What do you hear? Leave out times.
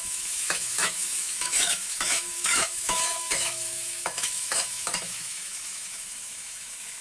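Tofu cubes, garlic and scallions sizzling in oil in a honeycomb-textured wok.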